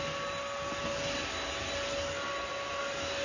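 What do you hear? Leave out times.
Upright wet-dry vacuum mop running steadily as it is pushed across the floor: an even motor whir with a steady whine.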